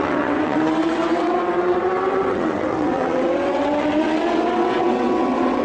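A racing superbike's engine at high revs as the bike passes through a corner. The pitch dips, then climbs from about halfway as the rider gets back on the throttle, with other bike engines audible underneath.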